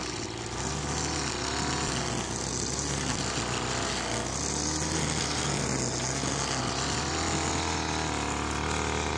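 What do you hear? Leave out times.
Gas-powered string trimmer running, its small engine's pitch rising and falling as it cuts roadside grass and weeds.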